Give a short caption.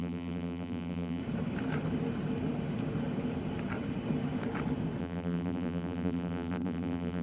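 Bosch Ascenta dishwasher running mid-way through an Express Wash cycle: a steady low hum from the wash pump and water circulating in the tub.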